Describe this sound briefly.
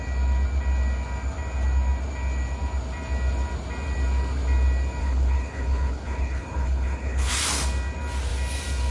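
BNSF mixed freight train rolling past, a steady heavy rumble of wheels on rail as the locomotives give way to tank cars and gondolas.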